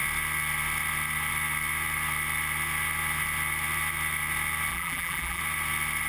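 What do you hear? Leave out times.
Flexwing microlight trike's engine and propeller running steadily at an unchanging pitch in level cruise.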